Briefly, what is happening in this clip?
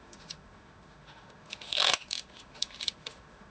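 A clear plastic cup of iced coffee being handled: scattered clicks and light knocks of plastic and ice.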